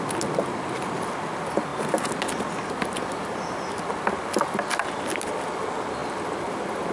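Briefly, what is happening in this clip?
Grey squirrel eating close to the microphone: irregular clusters of sharp clicks and crunches as it chews its food.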